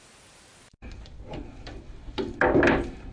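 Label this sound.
lathe chuck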